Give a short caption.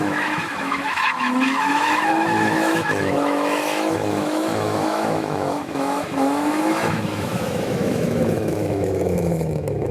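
BMW E36 drifting.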